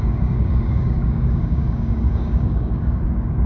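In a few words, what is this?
diesel locomotive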